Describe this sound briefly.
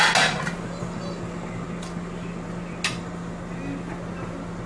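Kitchen utensils clattering against a stainless-steel cooking pot.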